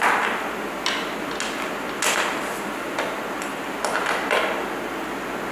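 Screws clicking and tapping against a metal support bracket as they are picked up and set by hand into its holes: a series of sharp, irregular clicks, bunched a little after the middle.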